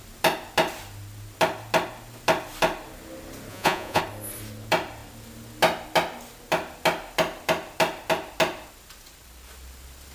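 A series of sharp metallic taps on a car's sheet-metal body panel, each ringing briefly, coming in short runs of two to six at about two or three a second. This is tapping down a crease during paintless dent repair.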